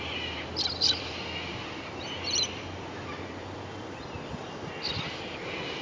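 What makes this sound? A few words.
birds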